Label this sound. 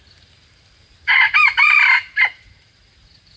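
rooster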